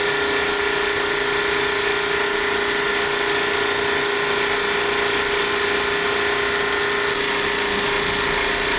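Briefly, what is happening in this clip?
Portable high-pressure washer switched on and running steadily, a constant motor hum over the hiss of the water jet from the spray lance.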